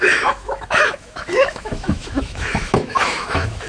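Young men yelling and laughing without words, with one sharp smack about three seconds in.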